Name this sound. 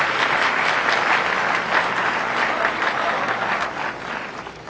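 applause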